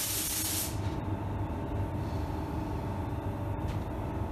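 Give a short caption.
SATAjet 5000 RP spray gun with a 1.2 mm nozzle hissing in bursts as it sprays clear coat.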